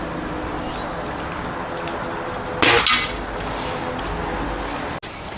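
Spring-piston air rifle firing one shot about three seconds in: a sharp report, followed a quarter second later by a second, weaker crack. A much fainter click comes near the end.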